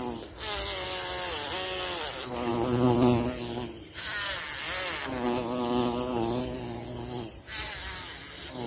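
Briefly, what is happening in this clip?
Honeybees buzzing.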